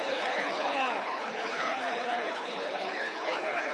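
Crowd chatter: many people talking at once in a large audience, a steady babble of overlapping voices.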